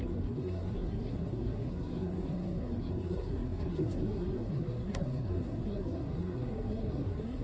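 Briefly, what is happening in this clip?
A steady low engine hum with a few faint clicks.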